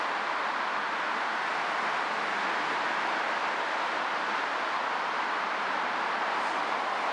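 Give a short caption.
Steady, even roar of heavy road traffic, with no single vehicle or tram standing out.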